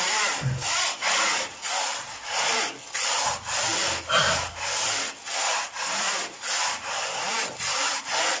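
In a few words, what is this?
scrub brush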